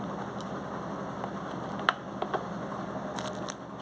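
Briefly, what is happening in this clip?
Handling noise from a fiber-optic patch cord and a utility knife.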